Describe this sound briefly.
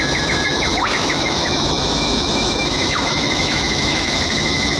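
Steady high-pitched drone of an insect chorus, with a few trills and short sharp calls from other animals, typical of birds, standing out above it now and then.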